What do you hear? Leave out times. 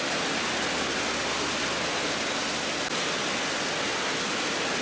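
Steady hissing din of machinery on a potato-processing factory floor.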